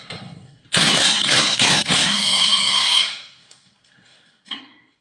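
Cordless power tool run in one burst of about two seconds, spinning a wheel nut off the race car's hub to take the wheel off.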